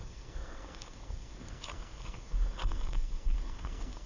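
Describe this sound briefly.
Footsteps crunching irregularly on gravel as someone walks.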